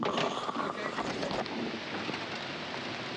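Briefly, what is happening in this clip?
Heavy rain pouring down, a steady loud hiss.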